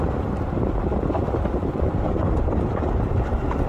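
Car rolling along a gravel road, tyres crunching with many small crackles, under steady wind rushing over the microphone at the open window.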